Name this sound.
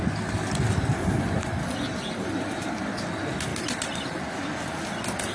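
pigeon wings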